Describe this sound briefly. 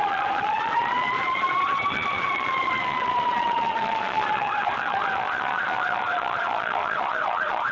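Fire engine sirens wailing in slow rising and falling sweeps, with more than one siren sounding together.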